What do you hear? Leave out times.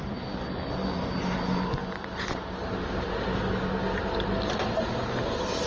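London bus engine running at close range as the bus stands at the stop.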